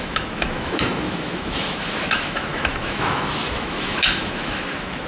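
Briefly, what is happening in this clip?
Intermittent metallic clinks and taps of steel hand tools against the hydraulic ram's parts as a new seal is worked into the gland housing.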